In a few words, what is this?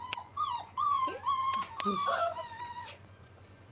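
puppy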